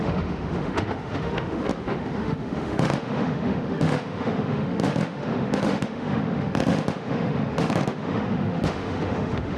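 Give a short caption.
Daytime fireworks.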